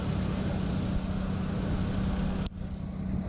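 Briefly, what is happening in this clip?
An engine running steadily at a constant pitch, with voices in the background.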